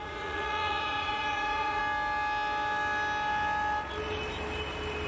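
Diesel locomotive's horn sounding one long, steady, multi-tone blast that cuts off suddenly about three and a half seconds in, followed by steady background rumble.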